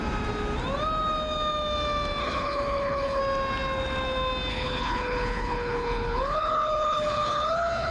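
Fire engine's Federal Q mechanical siren wailing. Its pitch jumps up quickly as the siren is wound up again, then slowly sags, and this happens three times. An air horn blast starts just before the end.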